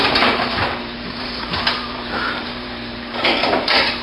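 Light metal rattling and scraping as the unit's drum base is hinged up and set in its folded position, with a louder clatter near the end. A faint steady hum lies underneath.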